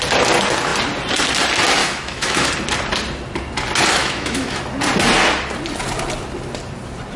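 Feral pigeons flapping their wings as they take off and land on a metal fire escape, a series of short wing flurries with the loudest about five seconds in, over light taps and ticks of feet and beaks on the metal.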